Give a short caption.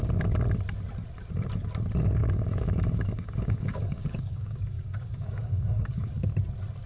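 Wind buffeting a GoPro's microphone on a Prindle 16 catamaran under sail, a deep uneven rumble, mixed with water rushing and splashing along the hulls. It swells and eases irregularly with the gusts and chop.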